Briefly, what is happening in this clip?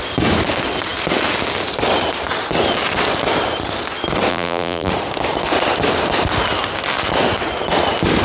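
Consumer fireworks grand finale: a dense, continuous barrage of bangs and crackle from many shots firing at once.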